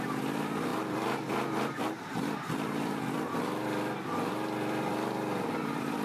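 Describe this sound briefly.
Grave Digger monster ride truck's engine running as it drives, heard from inside the cab, its pitch rising and falling several times as the throttle opens and closes.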